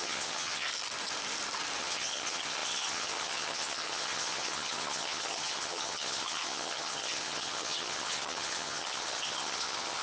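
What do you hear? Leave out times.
Steady rain falling, an even hiss with occasional sharp taps.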